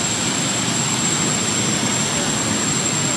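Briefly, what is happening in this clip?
Steady drone of motor traffic with a constant thin high-pitched whine above it.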